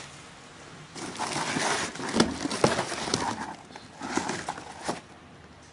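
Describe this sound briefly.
Shredded cardboard packing filler rustling and crinkling as hands dig through a parts carton, in several irregular bursts with short pauses between.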